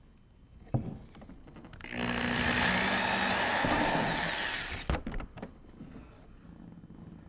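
A handheld power drill runs for about three seconds, starting about one and a half seconds in. There is a sharp click about half a second in and a couple of clicks just after it stops.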